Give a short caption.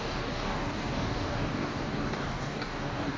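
Steady rumble of traffic noise.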